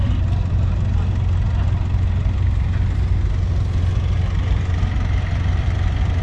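1964 Fordson Dexta's 2.4-litre three-cylinder diesel engine idling steadily.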